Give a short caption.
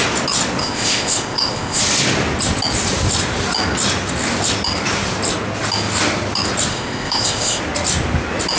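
Saffron finches calling at the nest.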